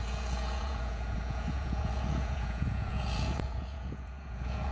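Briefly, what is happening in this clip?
Massey Ferguson 8690 Dyna-VT tractor's six-cylinder diesel engine running steadily under load while dragging an implement through dry soil. It grows gradually louder as the tractor approaches.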